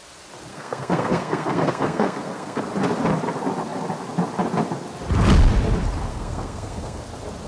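Rain falling, heavier from about a second in, with a loud thunderclap about five and a half seconds in that rumbles as it fades.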